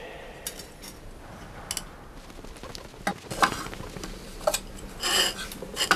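A metal spoon clinking against a ceramic cup: scattered sharp clinks, mostly in the second half, with a brief scrape in between.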